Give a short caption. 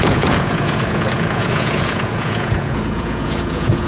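Tracked Small Unit Support Vehicle running at idle, a steady low hum.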